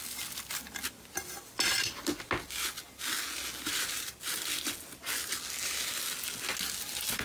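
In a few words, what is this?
slime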